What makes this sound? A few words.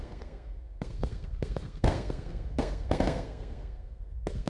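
firework cake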